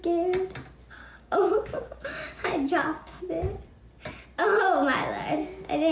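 A young girl's voice: a held sung note just after the start, then unclear chatter to herself.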